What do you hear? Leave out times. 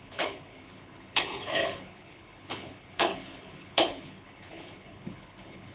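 Metal spatula scraping and clacking on a flat griddle (tawa) as a naan is pressed and turned: a series of short separate scrapes.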